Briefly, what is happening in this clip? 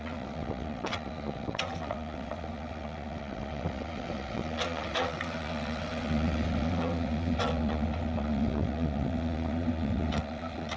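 Kubota KX121-3 mini excavator's diesel engine running steadily under hydraulic load as the boom and bucket work.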